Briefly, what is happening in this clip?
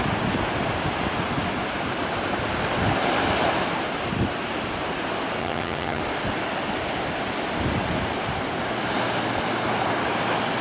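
Mediterranean surf: small waves breaking and washing in.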